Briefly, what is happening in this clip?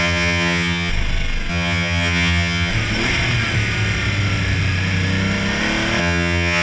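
Porsche Cayman race car's engine at racing speed, repeatedly climbing in pitch and dropping back at each gear change, with stretches of falling pitch where it brakes and downshifts for corners. A steady rushing noise of wind and tyres runs underneath.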